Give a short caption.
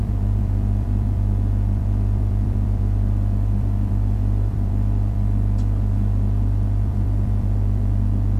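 Steady low hum with background hiss, unchanging throughout.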